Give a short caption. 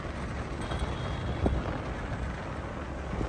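Steady rush of wind and road noise while riding a motorbike, with a low rumble of wind buffeting the microphone.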